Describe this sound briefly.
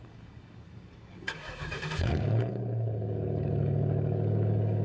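Straight-piped 2009 Ford Crown Victoria 4.6-litre V8 cold-started.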